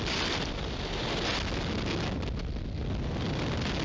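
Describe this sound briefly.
Loud, gusty wind buffeting the camera's microphone, which in freefall comes from the rush of air past the falling camera.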